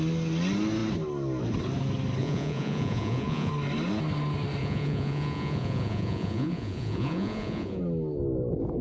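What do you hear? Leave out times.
Yamaha SuperJet stand-up jet ski's engine running hard at high throttle.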